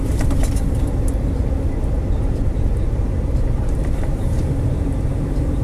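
Semi-trailer truck pulling an empty trailer, heard from inside its cab while cruising: a steady low engine and road rumble, with a faint steady hum that fades out about one and a half seconds in and comes back near the end.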